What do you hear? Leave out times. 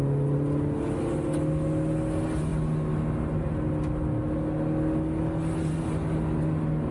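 Car engine heard from inside the cabin, accelerating hard on a race track: the pitch climbs and drops back several times as it goes up through the gears.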